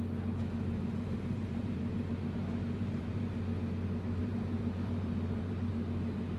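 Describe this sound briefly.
Steady low drone of a coastal container ship's diesel engine, heard across the water as it passes.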